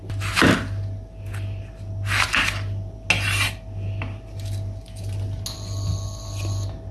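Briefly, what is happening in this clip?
Kitchen knife slicing a red onion on a wooden cutting board, each cut ending in a sharp knock of the blade on the wood.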